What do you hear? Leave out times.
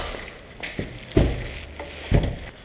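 Irregular knocks, clicks and jingling of a bunch of keys on a neck lanyard as the wearer moves.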